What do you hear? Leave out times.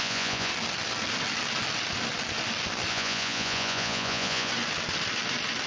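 Ground fountain firework spraying sparks.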